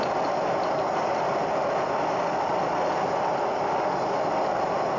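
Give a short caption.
Propane-fired furnace burner running steadily, a loud even rush of gas flame with no change in level.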